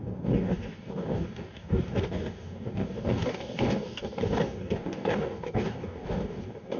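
Rally car crashing and rolling over: a run of irregular thuds and crunches as the bodywork hits the ground again and again.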